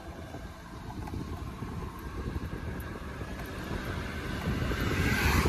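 Wind rushing over the microphone and road noise from an Ola S1 Pro electric scooter accelerating toward 50 km/h, getting louder over the last couple of seconds.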